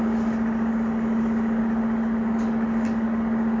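A steady, even hum with low room noise, and a few faint soft ticks as cardboard baseball cards are handled.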